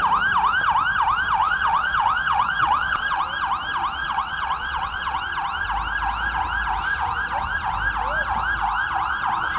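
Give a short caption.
Emergency vehicle siren in rapid yelp mode.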